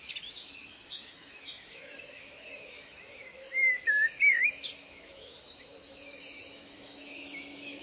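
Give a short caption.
Several wild birds singing and calling together: short chirps and whistled slides, with bursts of rapid trills, over a faint steady low hum.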